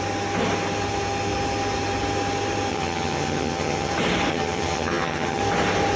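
Electric stainless-steel coriander grinder (pulverizer) running with no seed fed in yet, a steady hum under a constant whine. Sharp knocks and clatters break in several times, the loudest about four seconds in.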